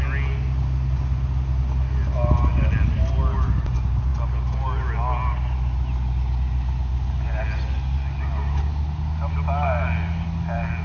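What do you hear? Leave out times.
Steady low hum of an idling engine, with voices talking in the background.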